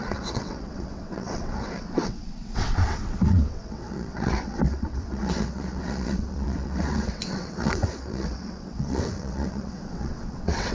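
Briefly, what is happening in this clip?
Handling noise from a camera being moved and adjusted: scattered knocks and rubbing.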